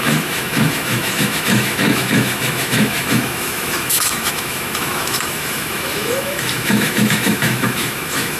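Hands handling a USB microscope on its stand: irregular soft rubs and light knocks in two spells, with two sharp clicks in between.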